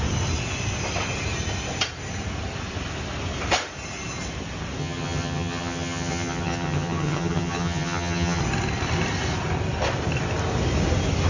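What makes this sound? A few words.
flour sifter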